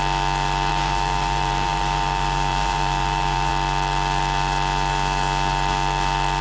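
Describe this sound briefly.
Steady electrical mains hum in the audio line, holding one unchanging buzz.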